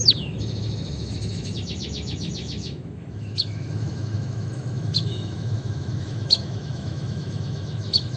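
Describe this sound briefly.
White-headed munia singing: scattered single high chirps.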